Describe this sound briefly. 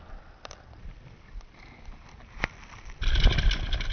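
Mountain bike descending a dirt and gravel forest trail: tyre noise and wind on the microphone, with the bike rattling and knocking over bumps.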